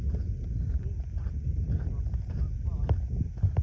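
Wind buffeting the microphone as a steady low rumble, with footsteps on dry dirt and gravel and faint voices of a group of people talking.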